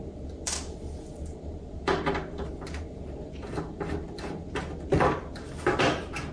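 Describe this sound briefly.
Screwdriver working the screws out of an AV receiver's sheet-metal cover: a long run of small clicks and ticks.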